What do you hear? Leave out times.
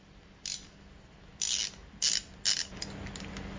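Scattered light metal clicks and ticks of an Allen wrench working at the top-cap screws of a Keihin FCR carburetor.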